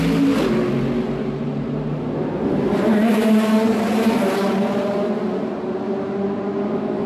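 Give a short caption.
Race cars passing one after another at racing speed, about five loud passes. The engine pitch rises in steps as the cars accelerate through the gears, and other engines run between the passes.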